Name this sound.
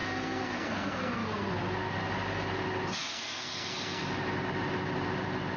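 rail grinder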